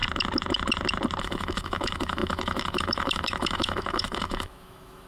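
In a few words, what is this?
glass cleaning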